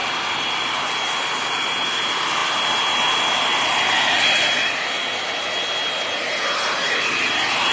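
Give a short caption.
L'ange Max Volume hot air brush running steadily on her hair: the rush of blown air with a high, steady motor whine over it, swelling a little now and then as the brush is moved.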